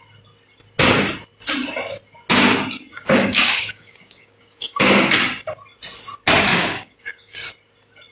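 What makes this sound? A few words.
impact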